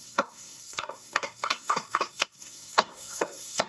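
Wooden spatula knocking and scraping as diced onions are pushed out of a plastic container into a nonstick frying pan and stirred around in the oil: a string of irregular sharp taps, a few a second.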